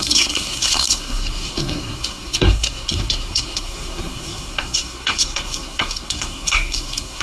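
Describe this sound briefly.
A spoon stirring rice and broth in a stainless-steel Instant Pot inner pot: soft liquid swishing with scattered clicks and scrapes of the spoon against the metal, and a few louder knocks.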